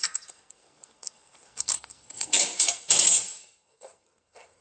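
Metal spanners and loose bolts clinking and rattling as they are handled: scattered sharp metallic clicks, with the busiest clatter about two to three and a half seconds in.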